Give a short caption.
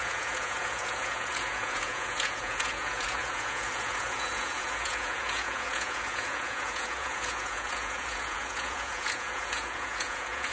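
Aglio olio spaghetti with chamnamul (Korean wild parsley) sizzling in oil in a frying pan as it is tossed with tongs.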